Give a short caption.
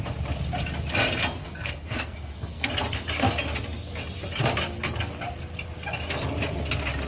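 Crawler excavator's diesel engine running steadily as it works its boom and bucket, with a higher hydraulic whine that comes and goes and frequent short clanks and knocks.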